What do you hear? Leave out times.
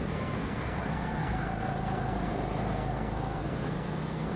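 Go-kart engine running hard during an onboard lap, its note rising and falling as the kart speeds up and slows for corners.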